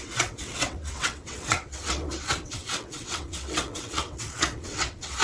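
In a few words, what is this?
hair comb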